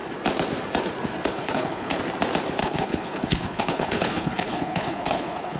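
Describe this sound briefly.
Fireworks display.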